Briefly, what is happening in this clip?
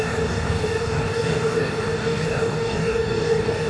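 Empty iron ore train's wagons rolling past on the adjacent track: a steady rumble with a constant mid-pitched hum over it.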